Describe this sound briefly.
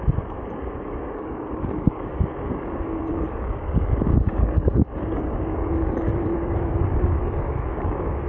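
Nami Klima electric scooter riding along a paved path: wind buffeting the microphone over a steady low rumble.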